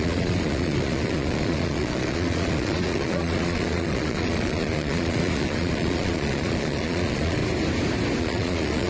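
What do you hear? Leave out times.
Steady rushing of a fast, muddy river swollen with monsoon rain, close by.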